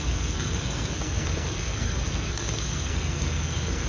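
Steady background hiss and low rumble with a constant high-pitched whine, and a single sharp click about two and a half seconds in, from a knife cutting apple pieces on a paper plate.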